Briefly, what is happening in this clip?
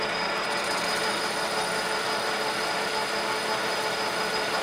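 Metal lathe running at a steady speed with a steady whine, its tool bit taking a turning cut across the rim of a model steam engine flywheel.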